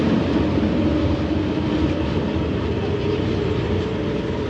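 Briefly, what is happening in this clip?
A passenger ferry's engines running with a steady drone, mixed with the rush of water and air as the boat moves along, slowly getting quieter.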